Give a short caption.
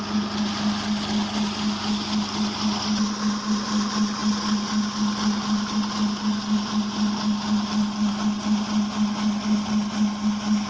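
A tractor's diesel engine running at a steady speed, driving a tubewell pump, with a low hum that pulses evenly; water gushes from the outlet pipe into a concrete channel.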